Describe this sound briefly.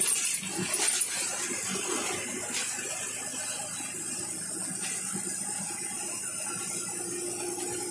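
Cabin sound of a moving bus.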